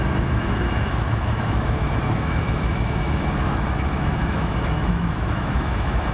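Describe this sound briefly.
Engine of a shell and auger drilling rig running under load as its winch raises the mast.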